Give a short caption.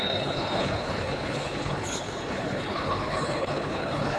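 Gym game noise: steady crowd chatter with a few short, high squeaks and the thuds of a ball on the court.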